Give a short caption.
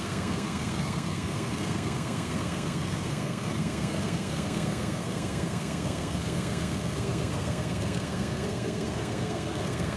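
Boeing B-17 Flying Fortress's four Wright R-1820 Cyclone radial engines running as it taxis, a loud, steady low drone.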